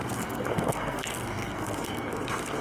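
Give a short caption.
A person chewing a mouthful of rice and curry, with many small wet mouth clicks and smacks at irregular intervals.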